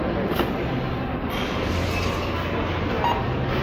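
Steady background noise of a supermarket: a low hum with a faint click or two, no clear single event.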